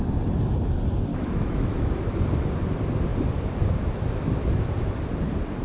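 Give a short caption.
Ocean surf breaking and washing up the sand, with wind buffeting the microphone.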